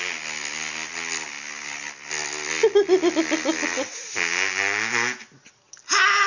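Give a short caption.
A man blowing raspberries on a baby's belly, lips buzzing against the skin in three blows.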